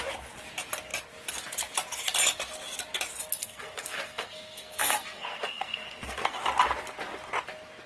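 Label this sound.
camp cookware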